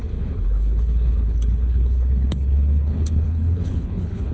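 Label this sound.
car interior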